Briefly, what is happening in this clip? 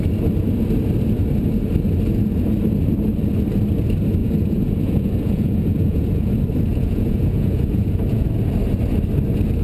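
Single piston engine of a light aircraft heard from inside the cockpit, running at low power during the landing roll on a grass runway.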